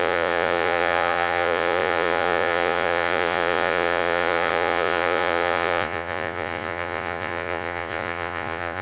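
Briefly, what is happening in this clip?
Metal lathe running while a 20 mm twist drill in the tailstock bores into a spinning metal workpiece, a steady machine hum under the scraping of the cut.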